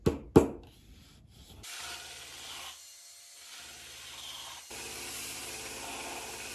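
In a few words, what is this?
rotary tool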